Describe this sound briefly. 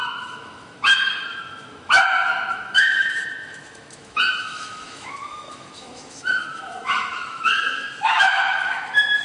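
Dogs barking repeatedly, about a dozen barks at varied pitches, each one ringing on in the echo of a hard-walled concrete kennel.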